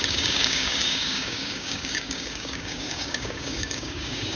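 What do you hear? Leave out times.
Mountain bike riding down dirt singletrack: tyres rumbling over the trail, with the chain and bike parts rattling and clicking continuously and sharper knocks over bumps and rocks.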